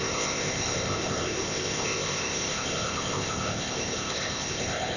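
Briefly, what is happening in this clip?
Electric potter's wheel running at a steady speed.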